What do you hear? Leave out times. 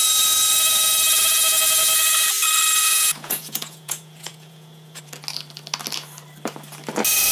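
A few light clicks.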